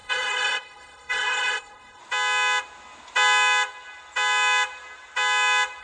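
Car horn honking in a steady rhythm, about one half-second blast every second, eight blasts in all: the pattern of a car alarm going off.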